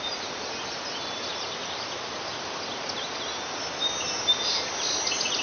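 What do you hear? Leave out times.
Outdoor nature ambience.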